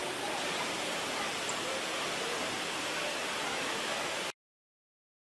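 Waterfall: a steady rush of falling water that cuts off abruptly about four and a half seconds in.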